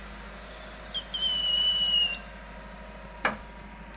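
A single steady high-pitched whistle, lasting about a second, starts about a second in. A sharp click follows near the end, over a faint low hum.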